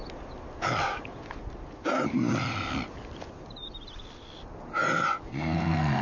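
A man's voice making short, breathy vocal bursts, three of them spaced a second or more apart, then a longer pitched utterance near the end, not in recognisable words.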